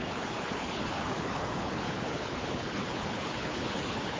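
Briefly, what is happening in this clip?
Steady wash of surf breaking and running up a sandy beach.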